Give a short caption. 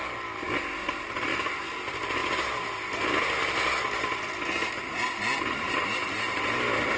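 Dirt bike engines climbing a steep trail, revving up and down again and again.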